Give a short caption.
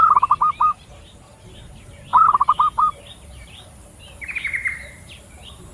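Zebra doves (perkutut), male and female, answering each other with staccato cooing trills. There are five bursts of quick repeated notes.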